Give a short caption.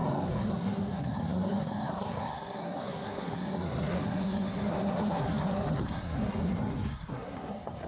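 Crocker Small Tank motorcycle's 1-litre V-twin engine running.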